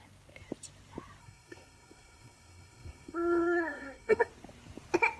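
Soft whispering in a quiet room. About three seconds in comes a short, high-pitched voiced sound, followed near the end by a few short, sharp vocal sounds.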